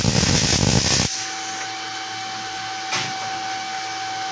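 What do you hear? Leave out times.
MIG welder laying a tack weld.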